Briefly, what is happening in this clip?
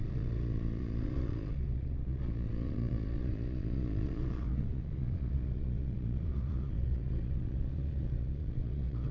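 Kawasaki Vulcan 500's parallel-twin engine heard while riding, faint under steady wind noise on the microphone.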